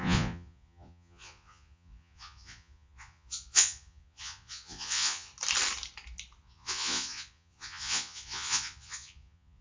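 Plastic bag of chewy candies crinkling as it is handled and shaken, in a series of short bursts, the sharpest about four seconds in.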